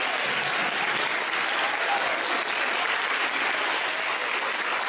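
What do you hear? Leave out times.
Clapping from a crowd, with some voices calling out over it.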